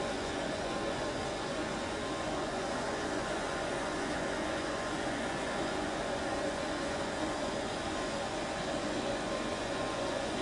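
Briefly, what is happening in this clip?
Norfolk & Western 611, a J-class 4-8-4 steam locomotive, idling at a standstill: a steady hiss and hum with a constant tone running through it.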